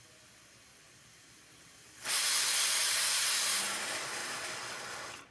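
Aluminium pressure cooker's weighted whistle blowing off steam: a loud hiss starts about two seconds in, lasts about three seconds, eases a little and cuts off. It is one of the whistles counted to time the cooking, the sign that the cooker has reached full pressure.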